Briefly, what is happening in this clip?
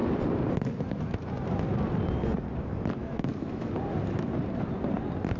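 Aerial fireworks bursting in quick succession: a continuous run of sharp bangs and cracks.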